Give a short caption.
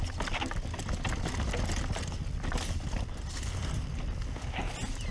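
Mountain bike riding down a loose, rocky dirt trail: wind rushing on the microphone and tyres and frame rattling over the ground.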